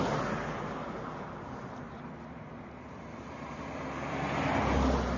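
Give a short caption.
Classic cars in a convoy driving past one after another, each engine swelling and fading away.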